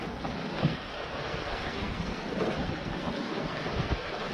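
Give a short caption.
Wind buffeting the action camera's microphone in uneven gusts, over water rushing and splashing along the hulls of a Taipan 5.7 sailing catamaran under way.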